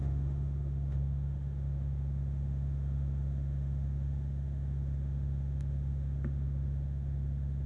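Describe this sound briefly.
Kubota KX057-5 excavator's diesel engine running steadily at an even speed, with a few faint knocks over it.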